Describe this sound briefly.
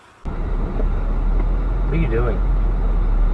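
Steady road and engine noise heard inside a moving car: a low rumble with a broad hiss.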